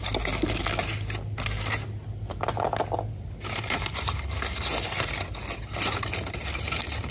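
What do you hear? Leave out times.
Thin aluminium foil wrapper of a chocolate surprise egg being peeled off and crinkled by hand: continuous crackling and tearing.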